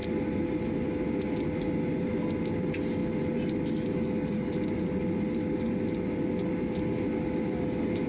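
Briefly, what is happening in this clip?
Airliner cabin noise while taxiing after landing: the jet engines running at idle give a steady rumble with a steady held hum through it.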